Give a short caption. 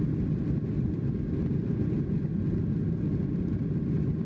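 Boeing 737-800 heard from inside the cabin while taxiing.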